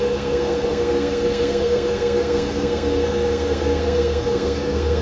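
Steady machine hum from a ZM-R730A BGA rework station running, made of several even tones, with a low rumble that swells about halfway through and again near the end.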